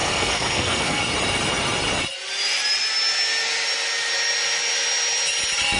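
Angle grinder with a diamond blade cutting a porcelain tile: a loud, harsh grinding noise. A little under halfway in, the grinding gives way for about three seconds to a whine that rises in pitch, then the cutting noise comes back near the end.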